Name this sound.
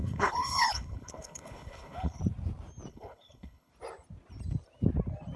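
dog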